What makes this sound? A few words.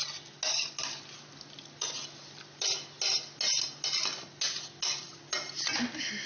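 food preparation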